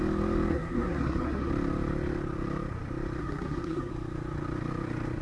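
Crossfire RM250 dirt bike's single-cylinder engine running under steady throttle while riding a rough dirt track, with brief dips in the note about one and three seconds in.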